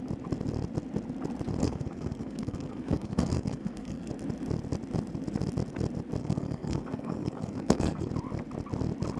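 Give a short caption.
Wind rushing over a bicycle-mounted action camera's microphone while riding at race speed, with road rumble and the mount rattling over bumps in the tarmac.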